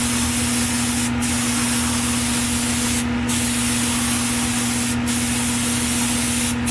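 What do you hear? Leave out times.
Airbrush spraying acrylic paint onto a plastic model car body: a steady hiss of air and paint, broken by about ten short pauses as the trigger is let off.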